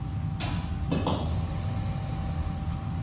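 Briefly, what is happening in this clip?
Commercial kitchen wok station.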